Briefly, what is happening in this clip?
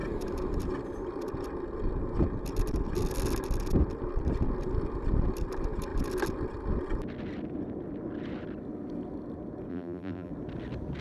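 Wind buffeting the microphone of a camera on a moving bicycle, with road rumble.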